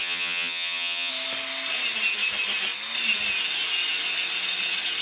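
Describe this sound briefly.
Electric angle grinder cutting through steel rod with a cut-off disc: a harsh high grinding hiss over the motor's whine, which rises and falls again and again as the disc bites and eases.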